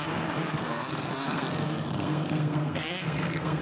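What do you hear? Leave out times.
Lowered kaido racer cars with straight-pipe exhausts driving past, their engines held at high revs with a loud, raw exhaust note.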